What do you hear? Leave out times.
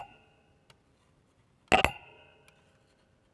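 Small hobby bottles and tools being handled on a workbench.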